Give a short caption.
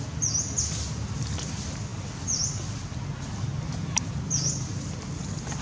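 A bird calling again and again.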